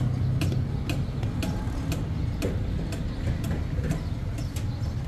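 A machine running with a steady low hum and a sharp regular click about twice a second.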